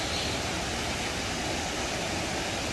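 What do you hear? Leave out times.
Steady rush of a shallow rocky stream flowing.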